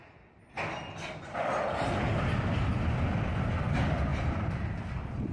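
Freight train boxcars rolling slowly past, with a sudden bang about half a second in followed by a loud, steady rumbling noise that eases near the end.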